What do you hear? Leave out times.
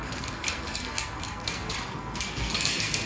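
Metal shopping trolley rattling as it is pushed along, its wheels and wire basket clattering in quick, irregular clicks.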